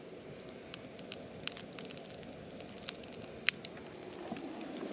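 Campfire of freshly added wood burning in a fire pit: a steady low rush with scattered sharp crackles and pops, one pop louder than the rest past the middle.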